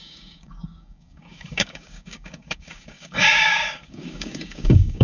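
Man drinking from a plastic bottle: faint swallowing and small handling clicks, a short hissing burst about three seconds in, then several knocks near the end as the bottle is set down.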